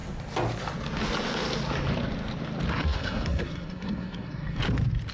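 Pine logs on a loaded trailer being shifted by hand: wood knocking and scraping against wood, with three sharp knocks, the loudest near the end.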